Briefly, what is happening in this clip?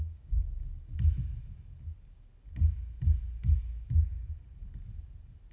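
Basketball dribbled on a hardwood gym floor.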